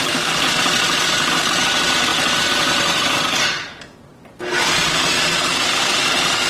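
Food processor motor and blade running, chopping fresh strawberries toward a puree. It runs for about four seconds, stops briefly, then starts again and keeps running.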